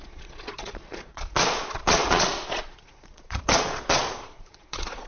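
Pneumatic Bostitch coil roofing nailer firing rapid runs of nails through an asphalt shingle, in three bursts about one and a half, three and a half and four and a half seconds in, the last one short.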